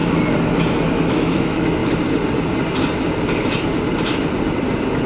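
Duewag BR628 diesel multiple unit running on its diesel engines as it rolls away along the platform: a steady low drone, with several brief high-pitched hisses from the train scattered through it.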